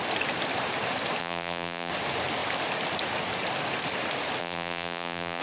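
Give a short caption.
Steady rain falling, with no thunder: an even hiss dotted with the faint ticks of single drops.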